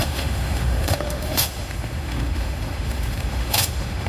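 Honour guards' boots striking wet stone paving in a slow, high-kicking parade step: four sharp, irregular impacts over a steady low rumble.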